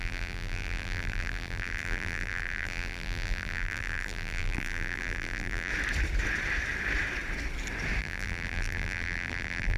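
Rumbling wind and movement noise on a body-worn action camera's microphone while running outdoors, with louder low thumps near the end as the wearer climbs over a barrier.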